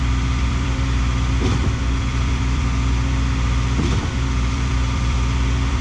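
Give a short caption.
Schwing trailer concrete pump running steadily.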